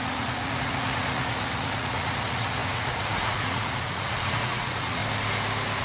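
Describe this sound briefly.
FTF heavy truck's Detroit Diesel two-stroke engine running steadily under a loud, even note with a steady high whine over it, as the truck moves off.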